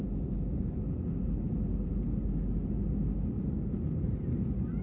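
Cabin noise of an Airbus A320 on its takeoff roll: the engines at takeoff thrust and the wheels on the runway make a loud, steady rumble. A brief, faint high-pitched sound comes near the end.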